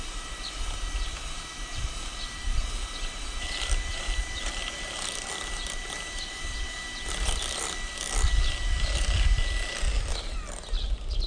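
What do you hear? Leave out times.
Electric hand mixer running steadily as its beaters whip cream cheese in a glass bowl.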